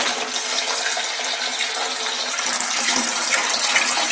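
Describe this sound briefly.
Kitchen faucet running steadily into a glass bowl of water in the sink, the water splashing as a hand swishes vegetables through it.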